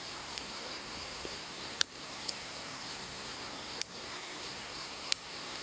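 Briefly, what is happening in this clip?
Japanese cedar firewood crackling in an open fire.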